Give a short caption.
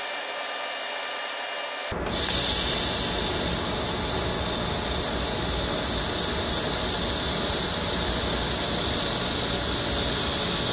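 TIG welding arc on stainless steel.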